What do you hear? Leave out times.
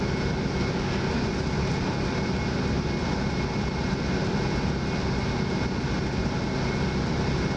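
Inside the cabin of a Hyundai Universe coach: the diesel engine's steady low hum and a constant hiss of cabin noise.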